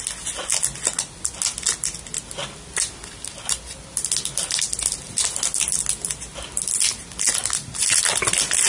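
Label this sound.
candy wrapper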